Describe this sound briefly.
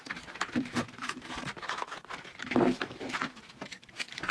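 Sandpaper being handled, cut with a utility knife and torn into strips on a workbench: irregular rustling, scraping and tearing with scattered taps, over a faint steady hum.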